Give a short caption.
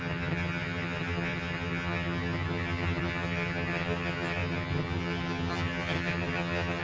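Tractor engine running steadily at idle while its hydraulics work a rebuilt planter row marker cylinder.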